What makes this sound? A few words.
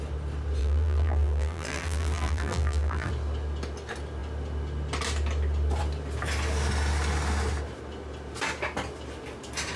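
handling noise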